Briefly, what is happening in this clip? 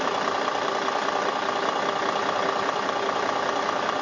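A large coach's 13-litre straight-six turbodiesel idling steadily.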